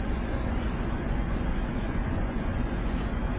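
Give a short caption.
Crickets chirping steadily: a continuous high trill with a rapidly pulsing note just beneath it.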